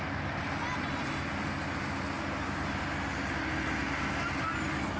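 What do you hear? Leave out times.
Open-air soccer match sound through a camcorder microphone: a steady low hum and noise, with distant shouts from players and spectators.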